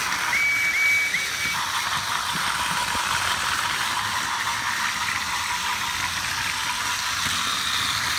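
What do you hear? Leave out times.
Battery-powered TOMY Trackmaster toy engine running on plastic track: a steady high motor-and-gear whir.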